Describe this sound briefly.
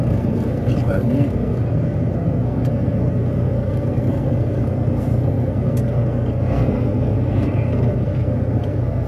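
Semi truck's diesel engine running steadily under way, heard from inside the cab as a continuous low drone.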